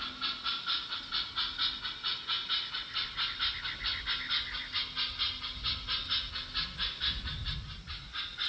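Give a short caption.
Model train running on the layout.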